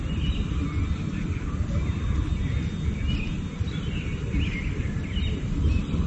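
Outdoor ambience: a steady low rumble of light wind on the microphone, with a bird chirping short notes about once a second.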